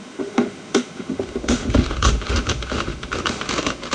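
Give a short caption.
A small screwdriver and hands working on a plastic RC transmitter case: irregular clicks, taps and light scrapes, in two busier stretches.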